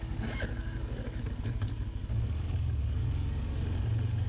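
ATV engine running, with the throttle opening up and the engine getting louder about two seconds in.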